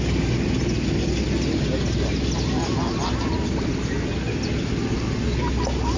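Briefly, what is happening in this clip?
Wind rumbling on the microphone, a steady low noise.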